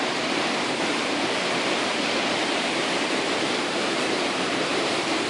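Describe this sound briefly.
Hebden Water in spate after rain: fast white water rushing, a loud, steady, even noise.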